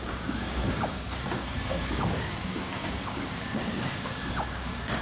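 Cordless Dremel Lite rotary tool with a small ball burr grinding the steel head of a cobbler's hammer. A steady high hiss with scattered scratchy ticks, and two sharper clicks near the end.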